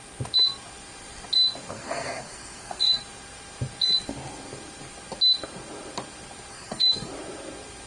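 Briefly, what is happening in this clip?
Control panel of an ASDA George 1000 W electric pressure cooker beeping with each button press.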